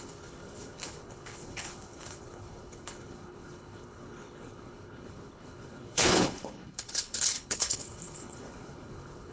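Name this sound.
rifle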